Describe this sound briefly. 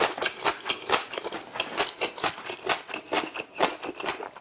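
A person chewing mouthfuls of rice and Korean side dishes close to the microphone, with rapid small mouth clicks and a few brief pauses between bites.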